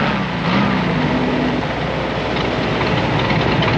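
Steady mechanical running noise with a rushing hiss, and a low hum that falls in pitch in the first second or two.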